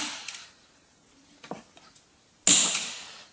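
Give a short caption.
Cutting pliers snipping off the protruding ends of metal repair staples melted into a plastic bumper.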